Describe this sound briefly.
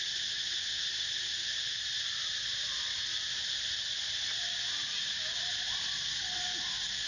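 Steady, high-pitched drone of an insect chorus, unbroken throughout.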